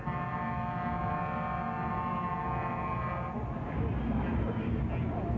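A steady horn-like tone held for about three and a half seconds, then stopping, over a low rumble and the chatter of people.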